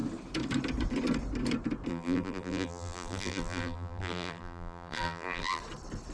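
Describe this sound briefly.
Irregular clicks, knocks and clatter of hand tools working on screws.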